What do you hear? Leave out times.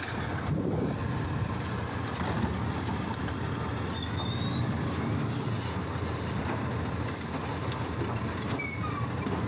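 Automated side-loader garbage truck pulling up: its diesel engine rises and falls in pitch as it approaches.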